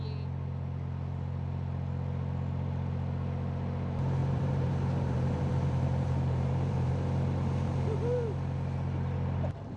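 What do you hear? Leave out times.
Narrowboat diesel engine running hard under power, a steady low drone, as the boat pushes to get free of a silted canal bed.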